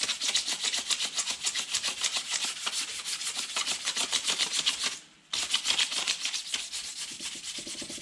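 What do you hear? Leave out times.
Sandpaper rubbed by hand in fast back-and-forth strokes on a steel excavator track-adjuster part, smoothing out light, pitted surface rust.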